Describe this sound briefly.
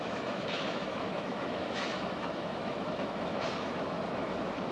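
Narrow-gauge steam locomotive.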